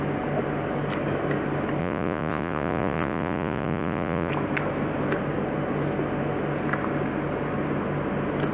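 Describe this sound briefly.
Close-up chewing and mouth sounds of a person eating a rice and macaroni meal by hand, with scattered short sharp clicks, over a steady low background hum.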